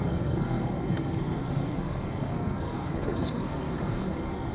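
Steady rush and low hum of the air-conditioning airflow inside a parked Boeing 777-200's passenger cabin, with a few faint thin high tones over it.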